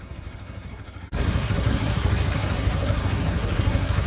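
Narrowboat diesel engine running steadily while cruising, a regular low chug. It turns louder, with more hiss, a little over a second in.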